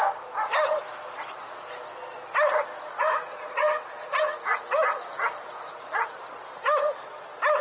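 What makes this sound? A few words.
dog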